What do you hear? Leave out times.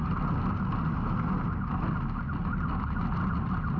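Can-Am Maverick X3 side-by-side's three-cylinder engine running hard at race pace, a loud, steady drone mixed with the rough noise of the machine over the ground.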